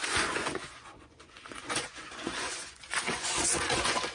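Rustling and crinkling of packaging being handled and unpacked by hand, in several short, irregular bursts.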